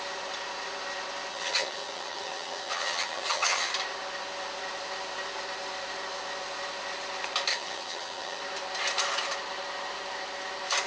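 Slide projector running with a steady fan-motor hum, its slide-changing mechanism clacking about five times as slides are advanced.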